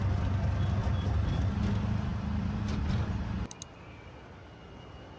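Steady low motor hum that cuts off suddenly about three and a half seconds in, with a couple of sharp clicks, leaving a faint hiss.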